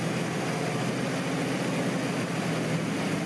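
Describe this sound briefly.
Pratt & Whitney R-4360 Wasp Major 28-cylinder radial engine from a Convair B-36, running on a test stand with its propeller turning.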